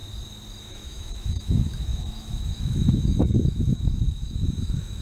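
Crickets singing steadily in a meadow, a high, even trill with a faint regular pulse. Low gusty rumbling of wind on the microphone grows louder from about the middle and becomes the loudest sound.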